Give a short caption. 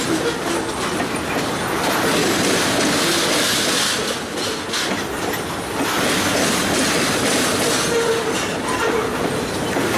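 Loaded continuous-welded-rail train of rail-rack flatcars rolling by: a steady rumble and rattle of wheels on the track.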